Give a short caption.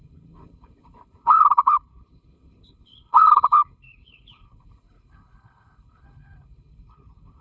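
Zebra dove (perkutut) cooing.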